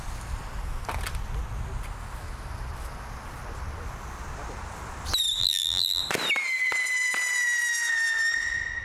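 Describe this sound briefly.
Salute firework rocket in flight: a loud, wavering high whistle that settles into one steady, slowly sinking tone.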